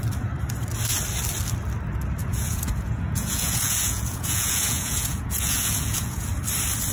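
Dry fallen leaves rustling and crackling in short bursts as a hand brushes them aside, over a steady low rumble.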